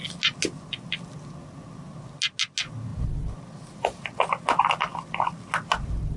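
Fingertips in rubber finger cots tapping and handling small black plastic cosmetic jars: sharp, irregular clicks, three in quick succession about two and a half seconds in and a denser cluster in the second half.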